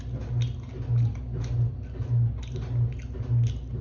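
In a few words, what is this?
chewing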